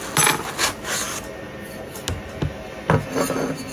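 Handling noise as pieces are lifted out of a foam packaging insert: a sharp click, then rustling and a few soft knocks. Near the end comes a sharp knock as the model's metal display stand is set down on the table.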